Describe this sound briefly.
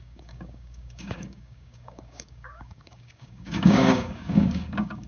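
Handling noise from a phone camera being moved: scattered faint clicks and rustles over a low steady hum.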